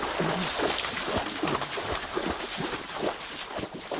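Splashing footsteps of a person wading fast through shallow water, a rapid irregular run of splashes and sloshes.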